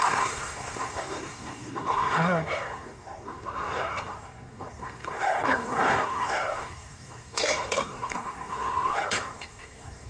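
Chickens clucking repeatedly. At the start water is poured into an aluminium cooking pot, and near the end a few sharp clinks against the pot.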